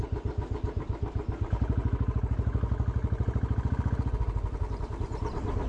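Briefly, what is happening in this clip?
Motorcycle engine running while the bike rides over a rough, stony road, with scattered knocks and rattles.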